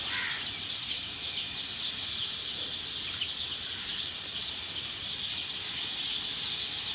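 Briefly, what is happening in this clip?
A large flock of four-day-old chicks peeping steadily, hundreds of high chirps overlapping into one dense chorus.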